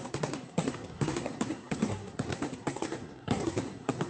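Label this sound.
fireworks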